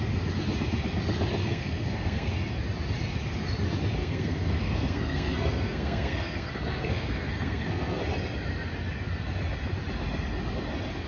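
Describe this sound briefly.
Freight cars of a passing freight train rolling by close to the track.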